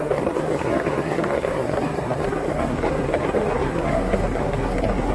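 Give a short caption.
Steady rumble of bus engines in a bus station, slowly growing louder.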